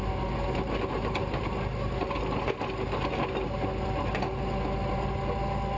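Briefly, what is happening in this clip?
Tow truck's engine running under load as it drives over sand, pulling a stuck SUV on a tow rope.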